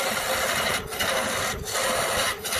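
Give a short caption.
Wood being worked by hand with an abrasive tool: rough rubbing strokes against the wood.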